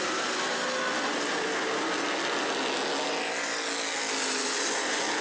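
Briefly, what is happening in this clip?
Modified race car engines running laps together, several overlapping engine notes rising and falling in pitch as the cars accelerate and pass.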